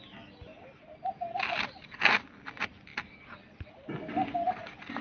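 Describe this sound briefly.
A few sharp clicks and knocks.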